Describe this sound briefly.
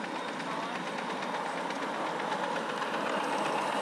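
A 5-inch gauge miniature steam train passing close: the steady rumble of its wagon wheels on the rails grows louder.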